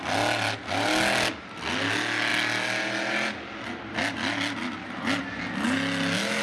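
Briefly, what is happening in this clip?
Monster truck engine running loud under hard throttle, revving up and dropping back over and over as the truck drives, with many brief breaks where the throttle is lifted.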